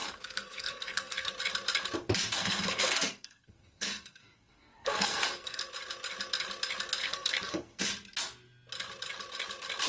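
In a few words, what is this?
sewing machine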